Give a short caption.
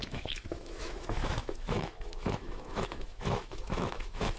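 Shaved ice being bitten and chewed: a continuous run of crisp, closely spaced crunches.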